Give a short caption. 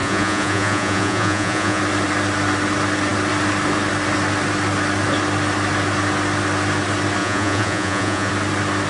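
BEKO front-loading washing machine running mid-cycle on its Dark Textiles program: a steady, unbroken hum over a wash of drum and water noise.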